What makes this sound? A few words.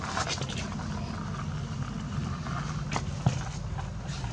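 toy car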